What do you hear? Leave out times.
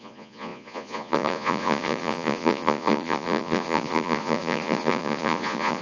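German Shepherd rapidly pawing at the water in a small plastic kiddie pool, splashing over and over.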